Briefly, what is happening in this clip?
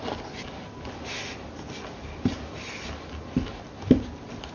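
A silicone spatula scrapes and presses crushed biscuit crumbs mixed with melted butter into a paper-lined cake tin, packing down a cheesecake base. It makes soft gritty scrapes.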